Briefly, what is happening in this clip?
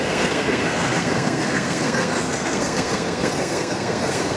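Steel-wheeled coal hopper cars at the tail of a CSX unit coal train rolling past, a steady rumble and clatter of wheels on rail.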